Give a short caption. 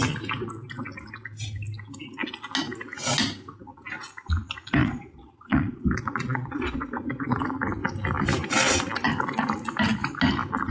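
Thick tempoyak and petai gravy bubbling as it simmers, with irregular wet pops, while a wooden spoon stirs through it and now and then knocks or scrapes the dish.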